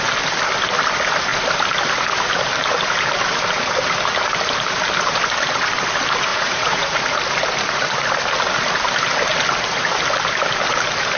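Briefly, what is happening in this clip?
Stream babbling over rocks: a steady rush of running water, flecked with small splashes.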